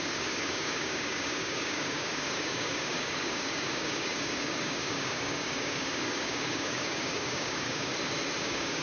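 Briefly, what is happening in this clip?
Rollover car wash drying blowers blasting air over a car: a loud, steady rush of air that holds an even level throughout.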